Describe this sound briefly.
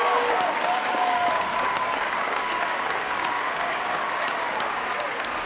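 A large audience applauding steadily for a long stretch.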